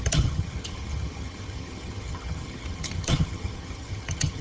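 Sharp mechanical clicks from equipment being handled on the bench: two loud ones about three seconds apart, then a few fainter ones near the end, over a faint steady hum.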